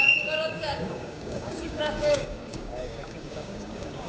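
Loud shouting in a wrestling arena: a sudden loud call right at the start, then further short shouts about two seconds in, over the hall's background noise.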